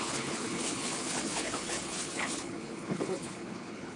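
Steady engine hum and rumble inside a bus cabin, with faint voices in the background.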